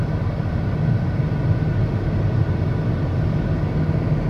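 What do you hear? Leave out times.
Automatic tunnel car wash machinery heard from inside the car's cabin.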